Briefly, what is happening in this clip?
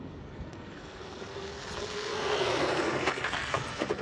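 Vintage Tamiya Hornet radio-controlled buggy running in several bursts, its electric motor and gears whining up and down in pitch with the throttle.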